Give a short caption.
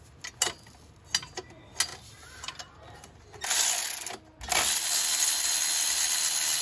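Sharp ratcheting clicks as a bolt on the transmission pan is worked loose.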